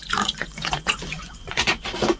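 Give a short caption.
A string of clicks and knocks as a butane canister is seated in a portable cassette gas stove and a saucepan and plastic water bottle are handled.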